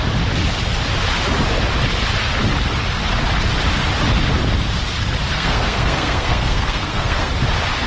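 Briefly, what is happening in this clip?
Strong wind buffeting the microphone over the steady rush of water along the hulls of a Hobie 16 catamaran under sail.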